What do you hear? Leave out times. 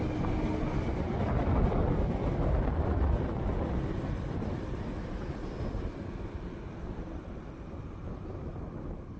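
Honda C90 single-cylinder four-stroke engine of a Dax motorcycle running steadily under way, with wind rushing over the microphone and road noise.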